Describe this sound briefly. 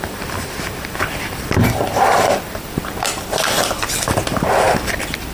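Pages of a paperback book being leafed through by hand.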